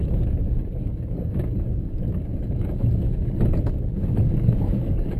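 4x4 driving slowly over a rough, rocky dirt track: a steady low rumble of engine and tyres on gravel, with a few knocks and rattles from the bumps.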